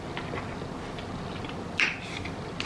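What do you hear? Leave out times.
Kitchen shears cutting through a king crab leg's shell.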